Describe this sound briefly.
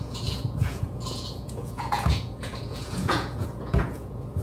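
Hands kneading yeast bread dough on a floured countertop: irregular soft thumps and knocks as the dough is pressed and turned against the counter.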